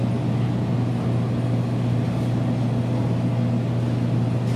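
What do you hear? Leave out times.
Steady low mechanical hum with an even rushing noise over it, unchanging throughout.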